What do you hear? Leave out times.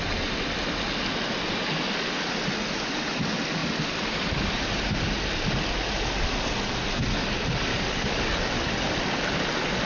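Steady rush of flowing creek water.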